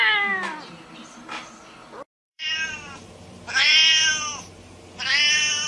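A cat meows once, rising then falling in pitch. After a brief break it meows three more times: one short meow, then two long drawn-out ones.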